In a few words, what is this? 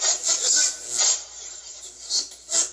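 ghost box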